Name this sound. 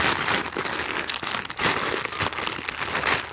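plastic bag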